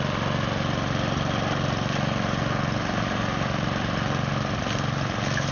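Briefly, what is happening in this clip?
Bison walk-behind lawn mower's petrol engine running steadily.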